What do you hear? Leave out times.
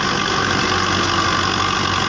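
Fiat 640 tractor's diesel engine running steadily under load as it pulls a cultivator through dry field soil.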